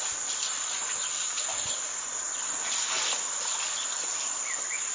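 Steady, high-pitched insect chorus.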